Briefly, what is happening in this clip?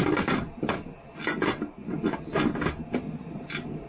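Older Presto pressure canner's metal lid scraping and clanking against the pot rim as it is twisted and worked to lock it on, catching instead of seating.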